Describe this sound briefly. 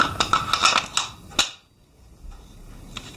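Sharp clicks and clacks of a Walther Colt M4 Carbine .22 LR rifle's magazine being handled against the rifle and fitted into its magazine well.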